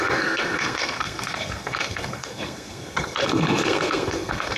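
Light, irregular clicks and scrapes of a small hand screwdriver working a stubborn screw in a metal bracket on a cardboard packaging insert, with the cardboard being handled.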